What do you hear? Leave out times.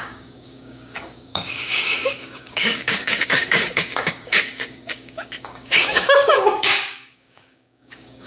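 A putter tapping golf balls, a few sharp clicks and knocks.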